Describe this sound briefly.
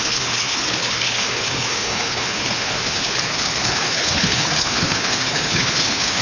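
O-gauge three-rail toy train running on metal track: a steady rushing rumble of wheels on the rails over a low electric hum.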